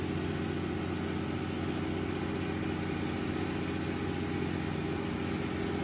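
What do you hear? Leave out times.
Brand-new Cummins 6CTA six-cylinder turbocharged diesel engine of a 200 kVA generator set running steadily, an even unchanging drone.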